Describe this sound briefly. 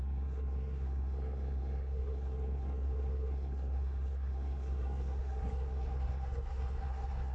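A vehicle engine running steadily at an even speed.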